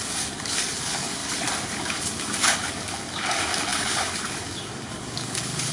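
Macaques splashing as they run and wade through a shallow muddy puddle: a series of short splashes, the loudest a little before halfway, then a longer spell of splashing and sloshing.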